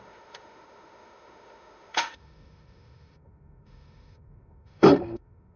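Two sharp air-rifle shots about three seconds apart, the second the louder, followed near the end by a brief ringing sound.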